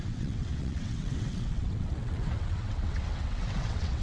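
Wind buffeting the microphone over surf washing across shoreline rocks: a steady rushing noise with a heavy low rumble.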